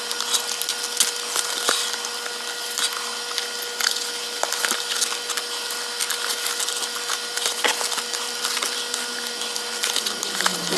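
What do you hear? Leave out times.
Leather lace being pulled through the lace holes of a Wilson A2K baseball glove with a metal lacing needle: scattered sharp clicks and short rubbing, swishing pulls of leather on leather, over a faint steady hum.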